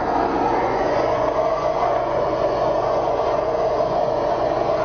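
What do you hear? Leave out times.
High-pressure drain jetter running steadily while its hose and nozzle are fed into a floor drain, a continuous mechanical drone.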